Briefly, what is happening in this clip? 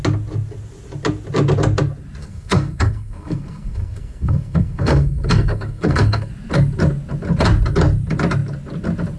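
Clicks, clunks and rattles of tools and metal shifter parts being handled and fitted, over a low hum.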